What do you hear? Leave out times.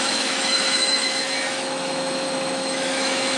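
Woodworking shop machinery running in a series of short clips.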